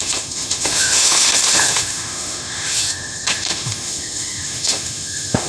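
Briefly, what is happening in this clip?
Dry banana leaves and twigs rustling and crackling as they are handled, around bamboo tubes set out for roasting, in irregular bursts with a few sharp snaps.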